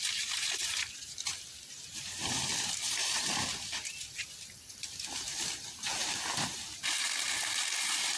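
Dry corn husks crackling and tearing as an ear of dry field corn is husked by hand, with rustling of the woven sack as the ear goes in. Near the end the rustling grows louder and denser as a dry corn stalk and its leaves are grabbed.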